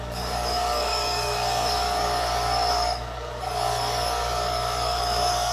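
A grinder's wheel grinding the tip of a steel drill bit to sharpen it, in two passes with a short break about two and a half seconds in. Each pass is a steady grinding hiss with a high whine, over the constant hum of the running motor.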